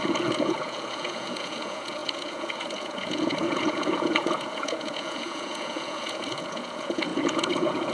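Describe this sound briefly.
Underwater sound of a scuba diver breathing through a regulator.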